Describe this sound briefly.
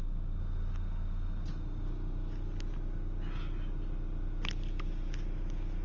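Heuliez GX 127 city bus's diesel engine idling steadily, with a few short clicks.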